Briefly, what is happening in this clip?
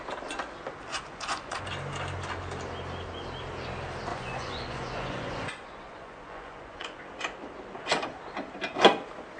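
Scattered metal clinks and knocks as steel trike-kit brackets are handled and fitted against a scooter's rear frame and mounting bolts.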